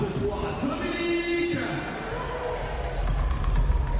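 Live court sound of a handball game in an indoor hall: the ball bouncing on the court, with players' calls and crowd noise in the background.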